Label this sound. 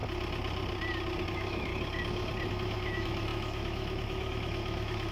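tractor engine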